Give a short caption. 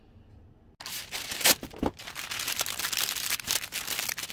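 A metal spatula scraping and stirring thick grated-garlic paste in a small stainless steel bowl, with scattered short scrapes and clicks of metal on metal.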